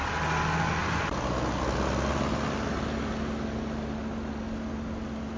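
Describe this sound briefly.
Tractor engines running as a line of tractors drives by on the road, the sound swelling and fading as each one passes.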